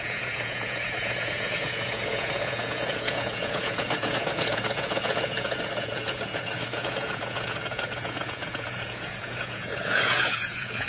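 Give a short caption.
Battery-powered toy train motors whirring and rattling along plastic track.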